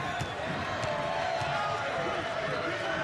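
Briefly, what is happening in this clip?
A basketball bouncing on a hardwood court at the free-throw line, over steady arena crowd murmur and scattered voices.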